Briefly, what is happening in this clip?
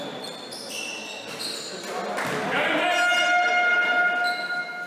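Basketball game on a hardwood sports-hall floor: sneakers squeaking and the ball bouncing, with voices, in a reverberant hall.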